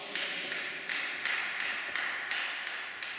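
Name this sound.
table tennis ball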